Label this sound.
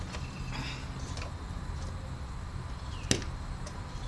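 clicks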